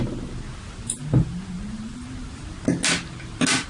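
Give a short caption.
Hands handling yarn and a plastic-handled crochet hook on a tabletop: a short rustle, a light click and knock.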